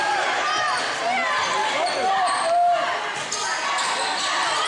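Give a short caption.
Gym game sound in a large hall: a basketball being dribbled on the court, short sneaker squeaks, and spectators talking and calling out, all with the hall's echo.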